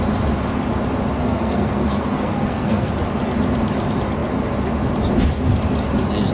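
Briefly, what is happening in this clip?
Coach bus engine and tyre noise, heard from inside the cabin while cruising at motorway speed: a steady drone with an even low hum.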